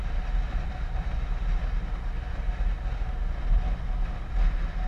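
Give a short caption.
Steady wind rush and low rumble of a touring motorcycle riding at road speed, heard from the rider's camera, with the engine's drone under the wind noise.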